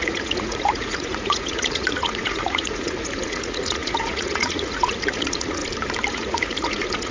moss garden, Studenice, Slovenija - soft green, water
Poljčane, Slovenia, 2 August 2015